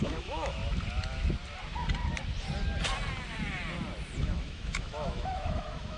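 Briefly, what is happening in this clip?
Wind buffeting the microphone with a steady low rumble, over which a bird gives a series of calls that sweep up and down in pitch.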